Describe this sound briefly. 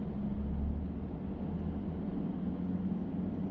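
Six-wheeler truck's engine running steadily while driving.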